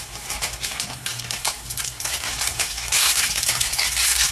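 Crinkling packaging of a small blind bag being torn open and worked with the fingers: a fast, irregular crackle that grows louder about three seconds in.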